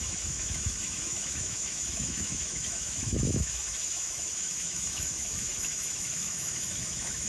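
Steady, high-pitched chorus of night insects, with irregular low rumbles underneath; the loudest rumble comes briefly about three seconds in.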